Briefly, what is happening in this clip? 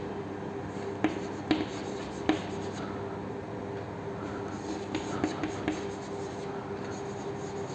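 Chalk writing on a chalkboard: faint scratching of chalk strokes, with a few short sharp taps as the chalk meets the board.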